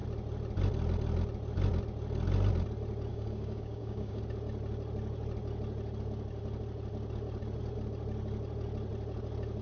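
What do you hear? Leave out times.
A recorded car engine played back through the AudioMotors plug-in's Scratch mode.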